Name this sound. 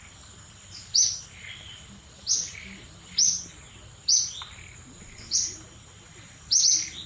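bird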